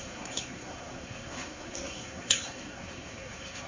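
Close-up mouth sounds of chewing crisp unripe green mango: a few sharp wet clicks and crunches, the strongest about two and a half seconds in, over a faint steady hum.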